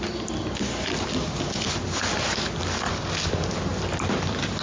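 A toddler chewing dates, with small scattered wet mouth clicks.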